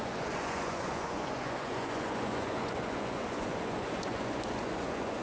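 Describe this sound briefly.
Fast river rapids rushing steadily close by, with a few faint clicks now and then.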